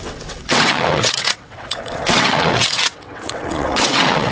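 Three blasts from a Mossberg 590 12-gauge pump-action shotgun, about a second and a half apart, each trailing off over about half a second. Shorter sharp clacks between the shots are the pump slide being worked to chamber the next shell.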